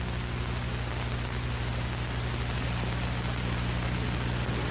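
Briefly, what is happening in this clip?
Steady hiss that slowly grows louder, over a low electrical hum.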